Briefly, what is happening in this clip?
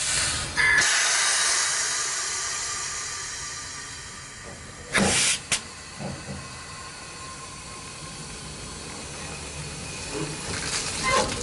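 C11 steam locomotive standing in steam and hissing.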